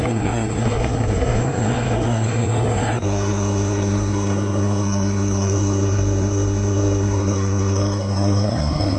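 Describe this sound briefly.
Armoured military vehicle running on the move, heard from on top of the hull.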